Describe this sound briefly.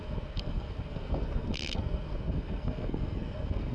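Wind rushing over the microphone of a camera riding along on a bicycle, a steady low rumble, with scattered sharp clicks and rattles.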